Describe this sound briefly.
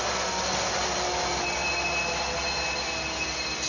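Amtrak Surfliner bilevel passenger train pulling out along the platform, its rolling wheel noise and low diesel rumble fading steadily.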